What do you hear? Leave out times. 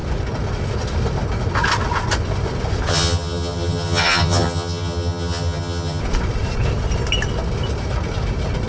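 Scattered sharp clinks and taps of utensils and dishes on a camp dinner table, over a steady low hum.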